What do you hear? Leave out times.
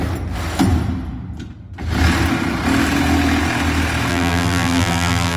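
Motor or engine running steadily and loudly, its pitch wavering slightly.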